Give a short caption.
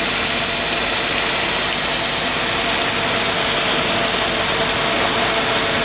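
Large external cylindrical grinder grinding a big steel roll under a flood of grinding fluid: a steady hiss of machine and coolant noise with a constant high whine.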